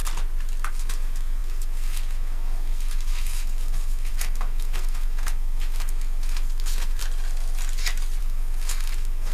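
Foil trading-card packs rustling and crinkling as gloved hands shuffle and mix a stack of them, in irregular crisp clicks, over a steady low electrical hum.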